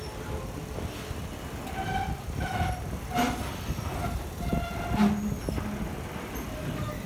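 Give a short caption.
Passenger train running, heard from aboard a carriage: a steady low rumble and rattle from the wheels and car body.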